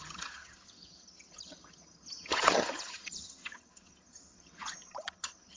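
Water splashing as fish strike at a floating fishing lure and miss: a splash right at the start and a louder one about two and a half seconds in. A few sharp clicks follow near the end.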